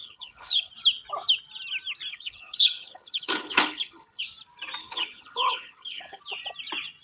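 Chickens clucking and peeping, with a rapid string of short high falling chirps, and a brief loud rustling burst about three and a half seconds in.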